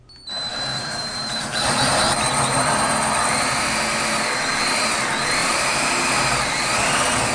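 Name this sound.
drill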